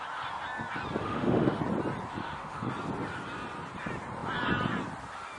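A flock of geese honking and calling over one another in a continuous overlapping chatter, louder about one and a half seconds in and again about four and a half seconds in.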